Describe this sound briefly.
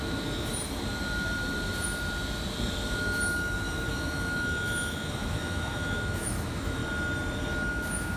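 Ceramic tile glazing line running.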